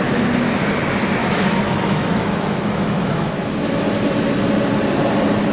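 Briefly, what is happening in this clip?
Motorcycle assembly-line machinery running with a steady hum, with occasional sharp metallic clicks and knocks from tools and parts being fitted.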